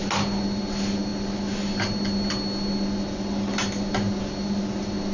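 A few small clicks and taps of a screwdriver, screw and fingers against a MacBook's bottom cover while a screw is fitted, the sharpest about a third of a second in, over a steady low electrical hum.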